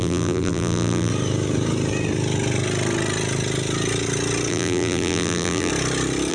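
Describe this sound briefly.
Small motorcycle engine running steadily while under way, heard from the back seat, its pitch shifting a little as the speed changes.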